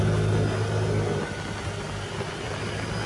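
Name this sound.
vehicle engine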